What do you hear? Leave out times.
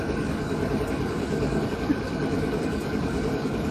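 ALCK6163X1500 CNC lathe running steadily, turning a workpiece under flood coolant: a continuous mechanical drone of spindle, cutting and coolant spray, with faint steady high tones.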